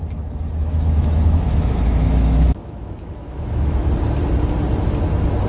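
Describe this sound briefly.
Road and engine noise heard inside a 1997 Dodge Roadtrek camper van cruising on the highway: a steady low rumble.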